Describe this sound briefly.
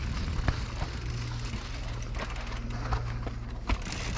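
Mountain bike riding down a natural dirt trail: tyres rolling and the bike rattling over the ground, with several sharp knocks from bumps.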